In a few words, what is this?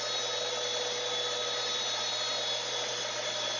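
band saw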